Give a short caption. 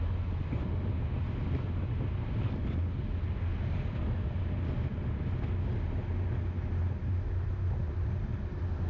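Steady road noise heard inside a moving car.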